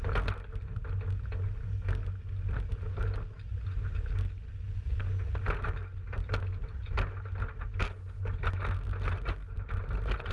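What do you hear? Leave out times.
Empty farm trailer rattling and knocking over a wet road as it is towed, with the Ford 7000 tractor's diesel engine running steadily ahead. A heavy rumble of wind and road runs under it on the trailer-mounted microphone.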